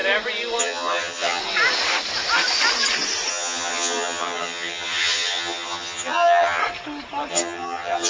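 Indistinct chatter of several voices, with a louder high-pitched voice calling out about six and a half seconds in.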